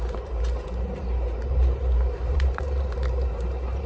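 A low rumble that swells and fades, with a faint steady hum underneath and a couple of small clicks about two and a half seconds in.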